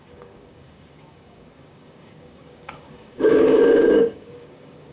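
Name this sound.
ignition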